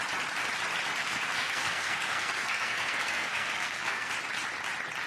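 Audience applause, a dense steady clapping that eases off slightly at the end.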